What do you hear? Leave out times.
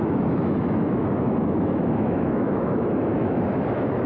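Loud, steady jet noise of a hovering Harrier's Rolls-Royce Pegasus vectored-thrust engine, swelling and easing slightly.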